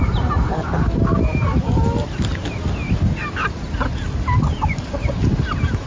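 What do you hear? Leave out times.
Backyard chickens clucking, with many short, overlapping calls scattered throughout over a steady low rustling noise.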